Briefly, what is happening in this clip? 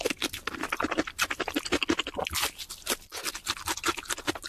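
Close-miked biting and chewing of crispy fried chicken: a dense, continuous run of crunches.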